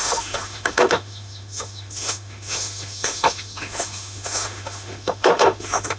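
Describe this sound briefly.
Wooden spatula stirring and scraping a thick flour-and-jaggery dough around a metal kadai, with irregular sharper knocks of the spatula against the pan.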